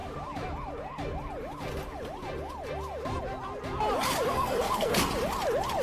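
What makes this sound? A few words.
police siren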